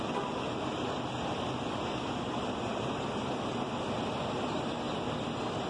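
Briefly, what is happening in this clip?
Steady, even noise of street traffic and idling city transit buses.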